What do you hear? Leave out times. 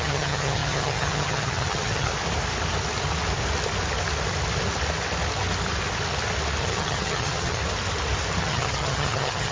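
Running water, steady and unbroken, like a stream or small waterfall spilling into a pond, with a low rumble underneath.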